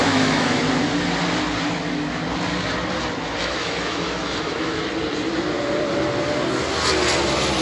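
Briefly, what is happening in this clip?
A pack of 410 winged sprint cars racing, their methanol-burning V8 engines rising and falling in pitch as they lap.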